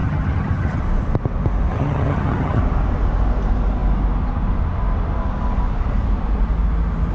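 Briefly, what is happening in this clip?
Steady low rumble of a car's engine and tyres on the highway, heard from inside the cabin while driving.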